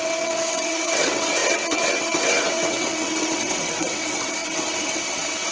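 Handheld electric mixer running steadily, its twin beaters whipping eggs and sugar in a bowl: an even motor whine.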